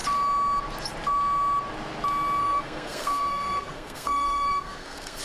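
Vehicle backup alarm beeping at an even one beep per second, each beep a single steady tone about half a second long. The beeping stops about four and a half seconds in.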